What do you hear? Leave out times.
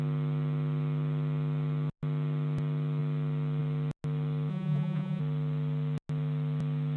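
Steady electrical hum on a nest-box camera's audio line: one low, unchanging drone with many overtones.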